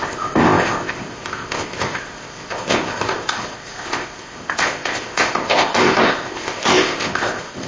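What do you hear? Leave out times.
Hands handling the fairing-pocket cover and trim on a Honda Goldwing 1500 SE: scattered clicks, knocks and rustles.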